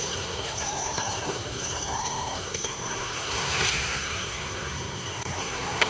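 Electric motors of radio-controlled scale crawler trucks whining, rising and falling in pitch with the throttle, over the crunch of their tyres in mud. About three and a half seconds in, one splashes through the puddle close by, and a few sharp clicks come near the end.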